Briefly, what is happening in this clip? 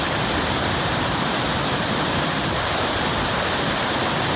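Mountain meltwater stream cascading over boulders: a steady, loud rush of white water.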